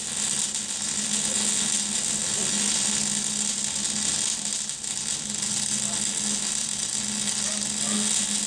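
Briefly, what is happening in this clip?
Electric arc welding on steel: the arc gives a steady, dense crackling hiss, with a steady low hum beneath it.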